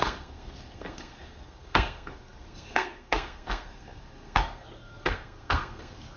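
About ten sharp slaps and strikes, irregularly spaced and each dying away quickly, from a person working through a Kenpo long form: hands, arms or weapons striking in quick sequences, with a brief echo in a bare garage.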